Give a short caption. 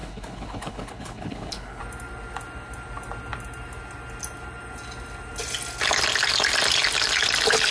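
Battered sweet potato sticks deep-frying in hot oil in a pan.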